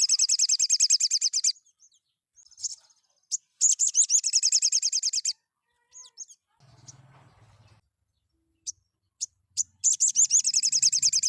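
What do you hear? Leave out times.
Male olive-backed sunbird singing.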